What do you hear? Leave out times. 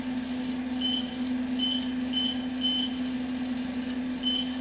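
Data General MV/3200 minicomputer running with a steady hum.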